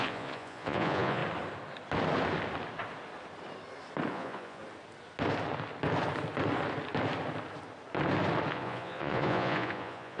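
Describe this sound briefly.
Aerial fireworks shells bursting in quick, irregular succession, each a sharp bang with a rolling echo behind it.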